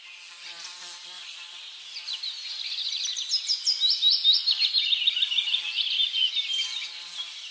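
Small birds twittering: many quick high chirps and short pitch sweeps, faint at first, swelling in the middle, then fading away near the end.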